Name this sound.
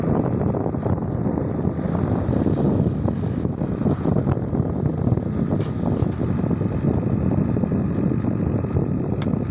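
backhoe loader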